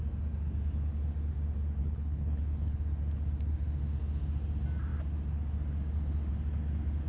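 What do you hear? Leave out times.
CSX diesel-electric freight locomotives rumbling at low speed with a steady low engine drone, growing a little louder as they approach.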